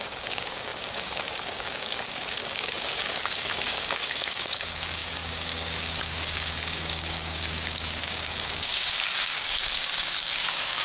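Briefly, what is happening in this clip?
A whole flour-coated largemouth bass deep-frying in hot oil in a pan.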